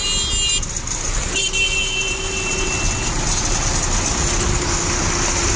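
Diesel goods truck pulling away, its engine running under a steady road-and-engine noise, with two blasts of its horn: a short one at the start and a longer one about one and a half seconds in.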